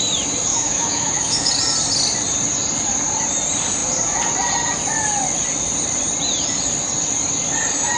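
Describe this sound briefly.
Tropical dawn ambience: a steady high-pitched insect drone, with scattered bird chirps and a rooster crowing now and then.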